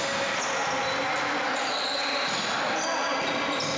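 Basketball game in a gym hall: the ball bouncing on the court floor and sneakers squeaking in many short high squeaks, with players' voices echoing in the hall.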